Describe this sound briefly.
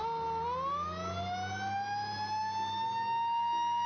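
Fire engine siren wailing.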